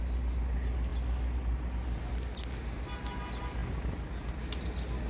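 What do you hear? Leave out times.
Street traffic dominated by a steady low rumble of idling bus engines.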